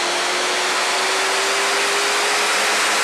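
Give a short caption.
Chevrolet Camaro's engine doing a full-throttle pull on a chassis dyno, its pitch rising steadily under load.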